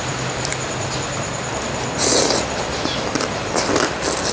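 Close-miked mouth sounds of a person eating rice noodles in a wet pounded salad: a short slurp about two seconds in, then wet chewing and lip smacks near the end.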